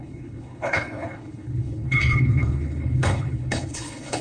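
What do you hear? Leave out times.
Steel spoon clinking and scraping against a non-stick pan and a glass bowl as soft rasgullas are lifted out of syrup and set into ice water: about ten light, separate clinks.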